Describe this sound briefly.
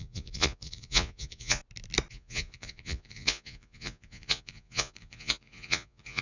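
Small magnetic balls clicking as a chain of them is wound into a hollow cylinder, each ball snapping onto the ones below.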